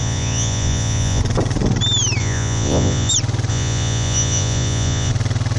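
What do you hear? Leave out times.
Quad bike engine running steadily.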